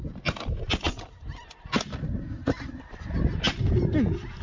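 A volley of shotgun shots from several hunters firing at snow geese, about six sharp, irregularly spaced blasts, two of them almost together about a second in. Behind them, the flock of snow geese calls continuously.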